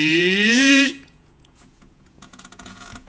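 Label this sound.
man's voice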